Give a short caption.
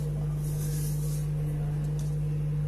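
Kitchenware being handled at a stove.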